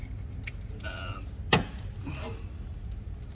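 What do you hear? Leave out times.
Hands fitting a turbo heat blanket around a turbocharger in an engine bay: scattered small clicks of parts being handled.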